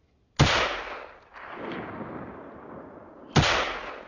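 Two gunshots about three seconds apart, each sudden and loud and trailing off in a long rolling echo.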